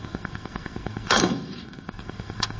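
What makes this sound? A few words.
rifle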